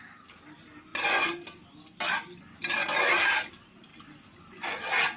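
A metal spoon stirs a thick tripe curry in a metal pot. It scrapes against the pot with wet, sloshing sounds in four separate strokes.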